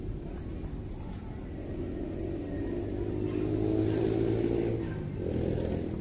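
A motor vehicle's engine running past, a low drone that swells to its loudest about four seconds in and then fades, with a brief second swell near the end.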